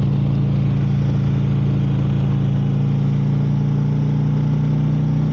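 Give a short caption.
Touring motorcycle's engine running at a steady pace while riding.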